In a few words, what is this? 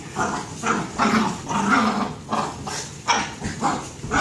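dog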